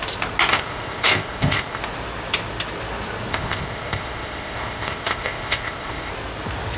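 A few sharp clicks and knocks from hands handling a PC case, the loudest about a second in, with lighter ticks scattered through.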